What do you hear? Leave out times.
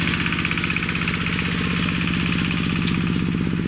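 Engine of a homemade minitractor built from a walk-behind tractor, running steadily as it drives across a field.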